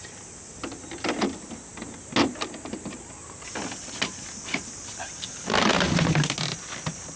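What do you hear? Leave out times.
Handling noises from unpacking an EcoFlow Wave 2 portable air conditioner from its fabric carry bag and fitting its flexible exhaust hose.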